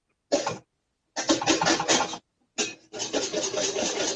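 Wire balloon whisk beating hollandaise sauce in a metal bowl: quick, rhythmic scraping strokes, about five a second, in several short spells with brief pauses between.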